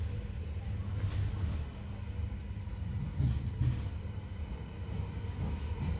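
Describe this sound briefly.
Steady low rumble of a passenger train running along the track, heard from inside the carriage.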